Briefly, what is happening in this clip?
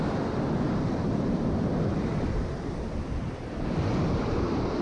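Sea surf breaking and washing in foam over the shoreline rocks close by, loud and continuous.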